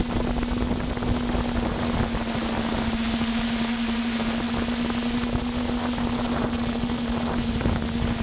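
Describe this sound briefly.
Camera drone's electric motors and propellers, heard from the aircraft's own onboard camera: a steady hum that wavers slightly in pitch, over a constant rushing noise of airflow.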